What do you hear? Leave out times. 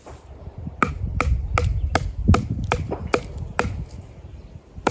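Firewood being chopped.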